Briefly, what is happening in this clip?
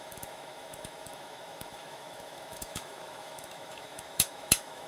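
Light metallic clicks and taps from hand tools and parts at a motorcycle's engine-front generator as it is taken apart.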